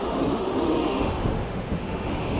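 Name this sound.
surf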